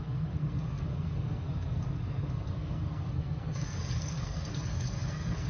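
A washbasin tap in a train washroom starts running water into the basin about three and a half seconds in, a hiss lasting a couple of seconds. Under it is the train's steady low rumble.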